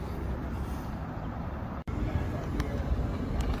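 Steady low outdoor background rumble, broken by a sudden brief dropout about two seconds in.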